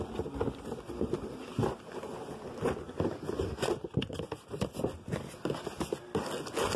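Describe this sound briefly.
Plastic packaging crinkling and a cardboard figure box being handled.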